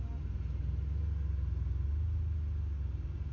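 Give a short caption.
A car driving at steady speed, its engine and road rumble heard from inside the cabin as a steady low drone.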